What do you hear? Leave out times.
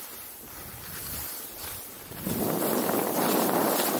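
Wind buffeting the camera microphone while skis scrape and carve across packed snow.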